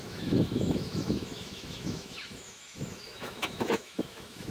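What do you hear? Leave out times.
A wooden hive frame is set down into a beehive box with irregular soft knocks and scrapes of wood.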